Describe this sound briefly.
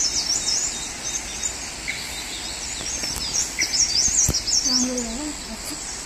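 Small birds chirping in quick clusters over the steady rush of a river below.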